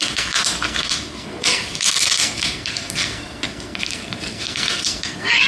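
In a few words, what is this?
cat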